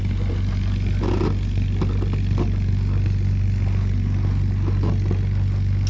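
A steady low mechanical drone that does not change, with scattered light clicks and scrapes from handling the aircraft's aluminium tube frame and wing rigging.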